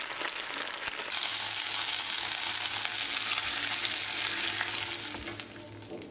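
Hot mint butter sizzling on the surface of a pot of flour soup as a ladle stirs it in. It fades near the end, then cuts off abruptly.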